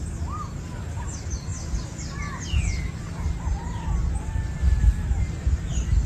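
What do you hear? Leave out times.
Outdoor evening ambience of birds calling: short whistled notes that rise and fall, and bouts of rapid high trills, over a steady low rumble.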